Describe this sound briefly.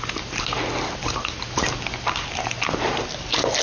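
A dog chewing and biting on a chunk of roast beef, heard up close: an irregular run of crunchy bites and wet chewing.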